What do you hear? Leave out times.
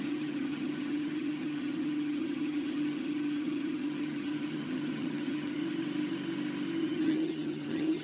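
BMW S1000RR inline-four engine idling just after a cold start.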